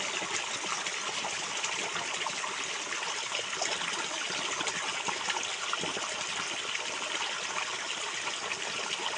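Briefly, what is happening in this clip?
Water flowing steadily through a shallow farm ditch, a constant rush and trickle with a few faint ticks.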